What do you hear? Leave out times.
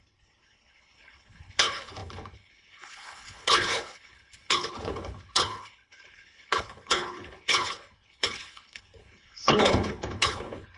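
Beef and onion stir-fry sizzling faintly in a covered wok.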